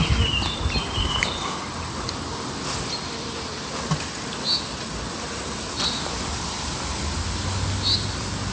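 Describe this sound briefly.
Crickets chirring in a steady, high-pitched trill.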